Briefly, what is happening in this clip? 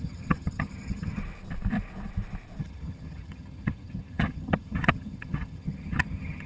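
Polo pony's hooves thudding unevenly on turf, heard from a rider-mounted camera, with the rumble of the ride and wind on the microphone. Several sharp knocks cut through the thuds.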